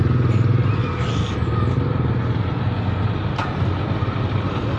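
Engines running: a motorcycle's pulsing engine fades out in the first second, leaving the steady hum of the idling excavator's diesel engine. A single sharp knock comes about three and a half seconds in.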